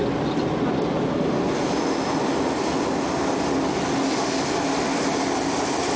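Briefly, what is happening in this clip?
Inside a carriage of an SMRT C151 metro train running through an underground tunnel: a steady, loud rumble of wheels on rail with a held hum of tones from the running gear.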